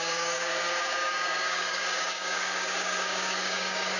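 Small bench drill press motor running steadily with an even hum, spinning a model-train axle in its chuck while a file is held against it to turn the axle down into a thin pin.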